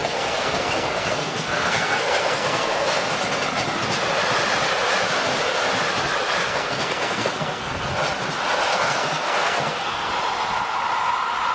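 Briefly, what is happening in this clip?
Freight train of tank and flat wagons passing at speed close by: continuous rolling noise of steel wheels on rail with repeated clickety-clack over the rail joints and a steady high tone running through it.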